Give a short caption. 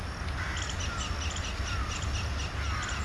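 Crows cawing again and again over a fast, rhythmic high chirring of insects, with a low rumble underneath.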